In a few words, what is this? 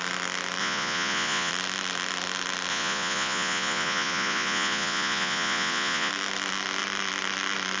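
model engine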